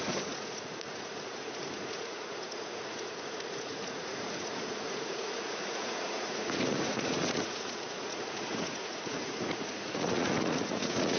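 Blizzard wind driving snow past in a steady hiss, with stronger gusts about six and a half seconds in and again near the end.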